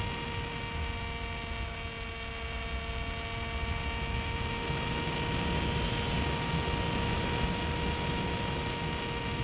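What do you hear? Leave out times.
Wind rushing over an onboard camera microphone on a Multiplex Easy Star RC glider with its electric motor off.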